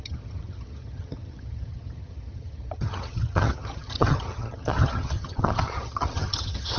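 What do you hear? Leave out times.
Hiker's footsteps on a dirt forest trail.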